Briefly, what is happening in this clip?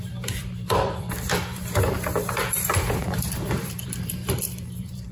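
Handling noise from a paper gift bag and tissue paper as a small red cylindrical item is taken out and turned in the hand: rustling with a few sharp clicks and taps.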